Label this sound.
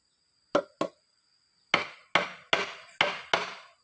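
hammer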